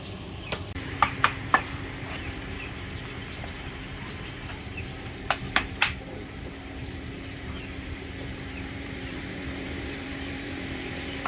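Scattered sharp knocks in small groups of two or two and a half, about a half seconds in, around the middle and near the end, over a steady low hum that sets in about half a second in.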